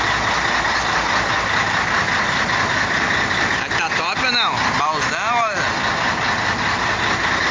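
Heavy diesel truck engine idling steadily, with voices talking in the background from about three and a half to five and a half seconds in.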